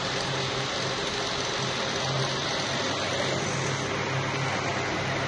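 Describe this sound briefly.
Steady mechanical hum and whir of a slat conveyor running, with a low hum that pulses slightly.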